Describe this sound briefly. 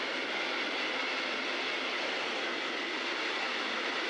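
Class 185 electric locomotive hauling a container freight train passing through at speed.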